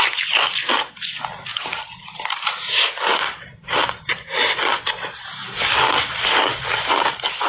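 Close-miked crunching and chewing of a mouthful of crunchy shaved ice, an irregular run of sharp crisp crunches.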